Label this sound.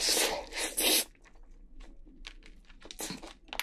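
eating fried chicken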